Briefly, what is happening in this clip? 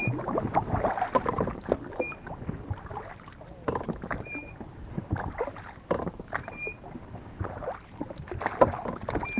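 Oars of an inflatable rowing boat dipping and pulling through river water in a steady rowing rhythm.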